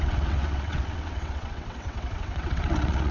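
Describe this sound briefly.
Farm tractor's diesel engine running steadily at low revs with a deep, even hum.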